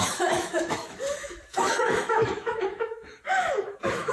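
A woman coughing and spluttering in several fits, with some laughter mixed in, after a drink of water went down the wrong way.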